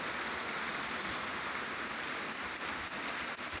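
Steady rain heard from inside a barn: an even hiss with scattered light ticks of drops.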